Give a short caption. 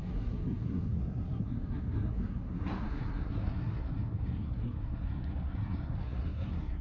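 Airflow during a paraglider flight buffeting the microphone of a pole-mounted action camera.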